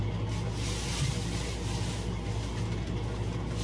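Chicken thighs and vegetables sizzling in a steaming skillet, a steady hiss, over a steady low electrical hum.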